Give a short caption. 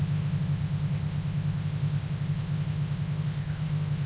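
A steady low hum, one unchanging tone, over faint hiss and a flickering low rumble.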